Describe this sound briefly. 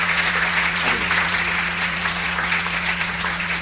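Audience applauding, faint.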